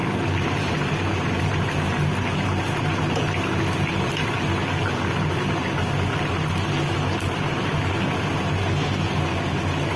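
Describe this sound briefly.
Chicken rogan josh curry simmering in a pot, a steady bubbling hiss, with a few light clicks of a spoon stirring against the pot.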